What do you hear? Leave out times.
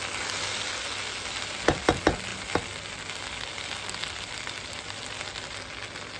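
Chopped okra sizzling steadily as it fries in a frying pan, stirred with a spatula. A few sharp knocks cut through the sizzle.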